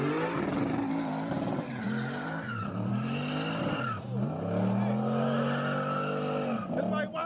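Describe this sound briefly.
Street-race car's V8 idling loudly and steadily.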